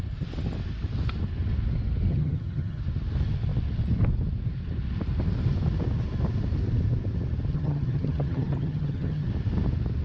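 Wind buffeting the camera's microphone in paraglider flight: a loud, gusting low rumble.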